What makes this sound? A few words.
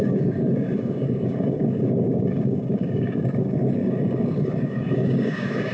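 dirt bike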